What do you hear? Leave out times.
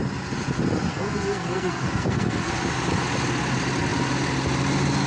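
Massey Ferguson 1035 DI tractor's diesel engine running steadily close by.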